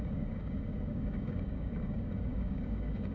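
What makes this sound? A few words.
jet engine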